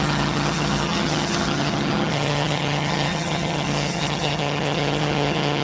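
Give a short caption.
Small gasoline engine of a Norwood LumberMate LM29 bandsaw mill idling with an uneven rumble.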